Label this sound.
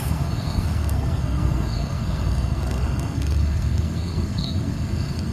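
ambience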